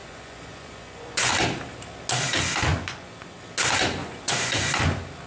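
Gorman Machine Corp Hustler hook winding machine cycling as it winds 15 gauge copper wire onto a core: four short clattering bursts, each about half a second long and roughly a second apart.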